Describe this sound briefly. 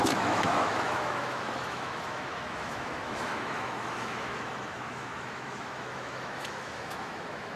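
Road traffic passing.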